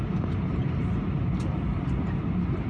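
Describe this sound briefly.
Steady low rumble of air conditioning inside the cabin of an Airbus A318 parked at the stand.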